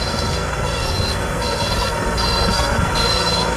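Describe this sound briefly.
Hi-rail weed-sprayer pickup truck running along the rails toward the listener, its engine growing louder as it nears, with a beeping alarm repeating at a steady pace throughout.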